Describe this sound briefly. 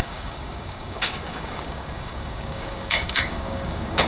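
Small aluminium cat-food-can alcohol stove burning under a paper takeout container of water, a faint steady hiss, with a few sharp clicks and taps.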